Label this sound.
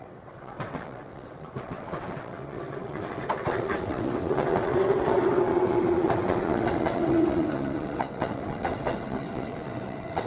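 train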